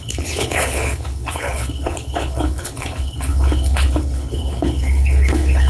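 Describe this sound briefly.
Close-miked chewing and wet mouth sounds of a person eating rice and egg curry by hand, an irregular run of small smacks and clicks, with fingers squishing rice on the plate.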